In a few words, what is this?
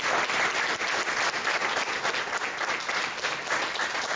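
audience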